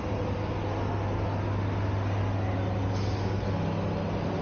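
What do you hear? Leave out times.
Steady low hum and even rumble of a running escalator, heard while riding it, over the general background noise of a shopping mall.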